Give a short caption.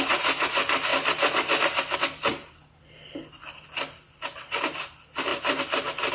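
Apple being grated on a stainless steel box grater.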